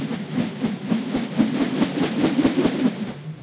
Rope spin L4
spinning larger rope, medium duration